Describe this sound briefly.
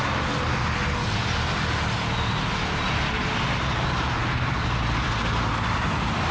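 Continuous jet engine noise from an Airbus A380 airliner, a steady rushing sound over a low rumble that swells slowly in level.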